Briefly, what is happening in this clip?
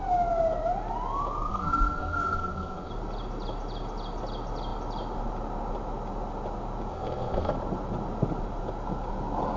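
Emergency vehicle siren wailing.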